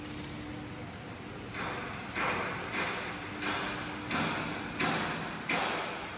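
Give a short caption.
Factory-hall noise: a steady machine hum with a low tone.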